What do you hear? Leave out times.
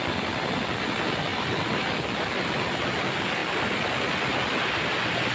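Stihl chainsaw running steadily at full throttle with its bar buried in a log, the chain ripping lengthwise along the grain to cut planks.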